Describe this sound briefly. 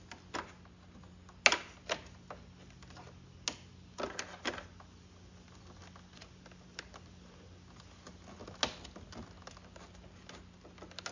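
Hands working wiring and plastic clips inside a scooter's battery compartment: scattered small clicks, taps and rustles of cable and plastic.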